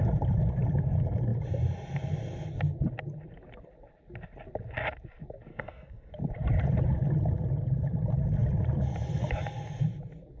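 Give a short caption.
Scuba diver breathing through a regulator underwater.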